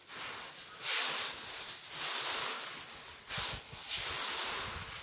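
Dried whole green gram (moong) beans rustling and hissing as hands rub and stir them around a steel plate, in several swells of a second or so; the beans are being worked with a little oil before splitting in a stone mill.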